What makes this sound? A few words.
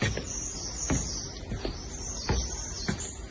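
footsteps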